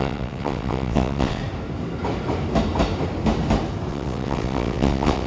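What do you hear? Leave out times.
E233 series 3000 electric commuter train pulling into a platform, its wheels clacking over the rail joints.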